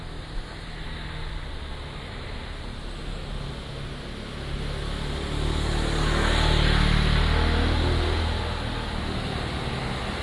Juguang Rd., Jincheng Township - Walking in the Street
Walking in the Street, Traffic Sound